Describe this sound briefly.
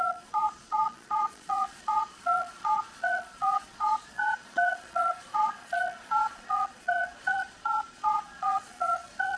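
DTMF telephone touch-tones played back from the DEF CON 23 badge, a yellow vinyl record, on a turntable.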